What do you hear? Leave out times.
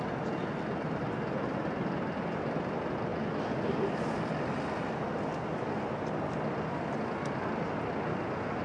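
Steady jet-engine rumble with no rise or fall, from an Airbus A319 starting its engines during pushback.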